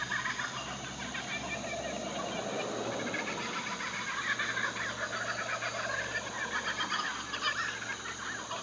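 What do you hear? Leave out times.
Laughing kookaburras calling in a continuous, rapid cackling laugh.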